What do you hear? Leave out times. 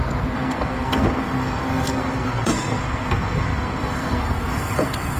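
Bonnet of a Mercedes-Benz C-Class W204 being unlatched and raised: a few light clicks and knocks.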